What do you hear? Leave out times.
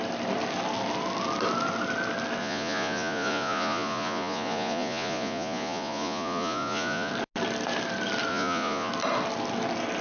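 A siren wails.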